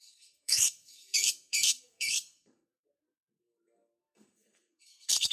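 Black-masked lovebird giving loud, shrill chirps: four separate calls in the first half, then a quick rattling run of about five chirps near the end.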